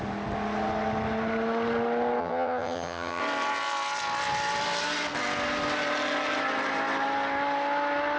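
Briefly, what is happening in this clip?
Race car engines at high revs lapping a circuit, their pitch climbing through each gear and dropping sharply at every upshift, with several cars heard overlapping as they pass.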